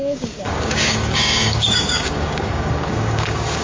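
Roadside street noise: a steady hum of traffic with voices in the background, and a brief high chirp or squeak near the middle.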